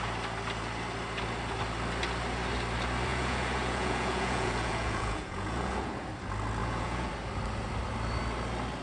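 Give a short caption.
JCB backhoe loader's diesel engine working hard as the front loader bucket pushes soil. The revs drop and climb again several times.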